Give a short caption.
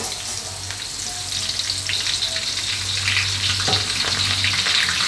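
Holy basil leaves deep-frying in hot oil in a wok, crisping.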